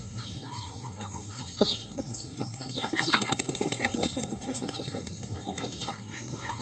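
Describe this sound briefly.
A flock of domestic hens clucking on and off while they forage and peck at the ground, with a few louder calls among the soft clucks.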